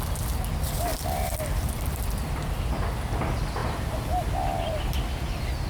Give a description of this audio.
Birds singing, Wind, In the woods, Aircraft flying through, Zoom H2n MS+XY